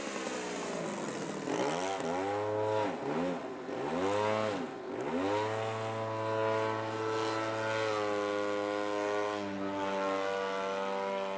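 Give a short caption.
Gasoline engine (a B60 gasser) of an Extreme Flight Extra 300 RC aerobatic plane in flight, its pitch rising and falling several times as the throttle is worked.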